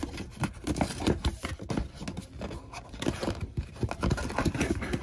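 Cardboard packaging of a GoPro Max camera being torn open by hand: the pull tab ripping along the box, with irregular clicks and rustles of card as the sleeve and inner flaps are folded back.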